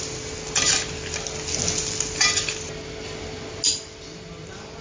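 A metal spoon scraping and clinking against a pot three times, about 0.5, 2.5 and 3.5 seconds in, as browned fried onions are spread over cooked biryani rice, over a faint sizzling hiss.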